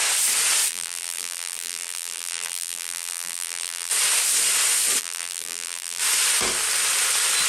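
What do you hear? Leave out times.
Vegetables in a hot wok sizzling and steaming hard after a splash of water, a steady loud hiss with a few knocks as the pan is tossed.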